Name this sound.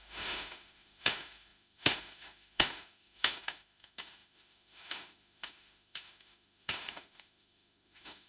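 chopping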